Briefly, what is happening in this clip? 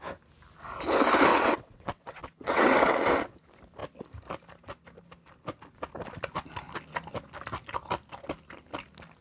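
Close-miked chewing of crunchy garlic kimchi: dense, rapid wet crunches throughout. There are a few noisy slurps.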